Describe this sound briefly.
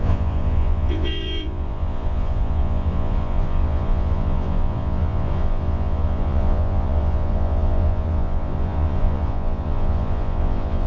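Steady low rumble of road and tyre noise inside the cab of a KSRTC Olectra electric bus at highway speed, with no engine note.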